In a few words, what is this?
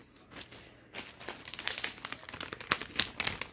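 plastic bag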